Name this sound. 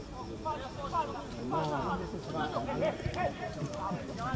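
players' voices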